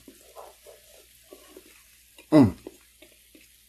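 Metal spoon stirring cooked dirty rice in a nonstick skillet: faint, irregular soft scraping and clicks. About two and a half seconds in, a short hummed "mm" of approval.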